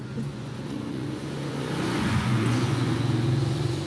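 A motor vehicle's engine passing by, its hum and noise swelling to a peak in the middle and easing off near the end.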